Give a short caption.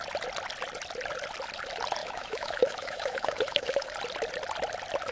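Small fountain of water running steadily down a stone sculpture into the pebbles at its base, a continuous trickling with no bass.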